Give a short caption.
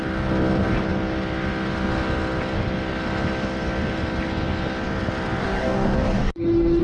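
Outboard motor running steadily at speed, pushing a long wooden dugout canoe over the sea, with water rushing along the hull and wind buffeting the microphone.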